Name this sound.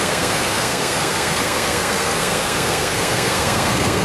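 river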